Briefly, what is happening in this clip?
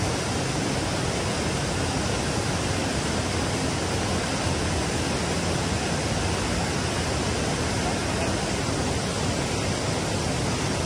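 Steady rush of falling water, an even noise with no break.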